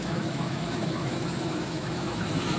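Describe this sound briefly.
Steady rush of circulating water from a saltwater reef aquarium's filtration, water running through the overflow and return pump.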